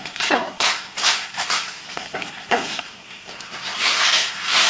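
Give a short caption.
Gift wrapping paper rustling, crinkling and tearing as a large present is unwrapped by hand, in irregular spells with louder stretches.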